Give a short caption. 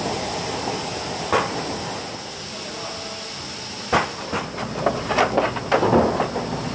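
Steady hiss of steam from a Double Fairlie steam locomotive's boiler under steam.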